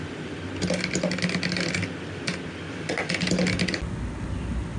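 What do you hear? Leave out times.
Typing on a computer keyboard.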